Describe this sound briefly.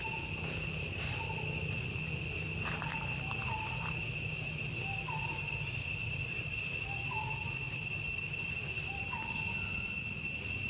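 Steady, high-pitched drone of insects in the forest, holding several even tones.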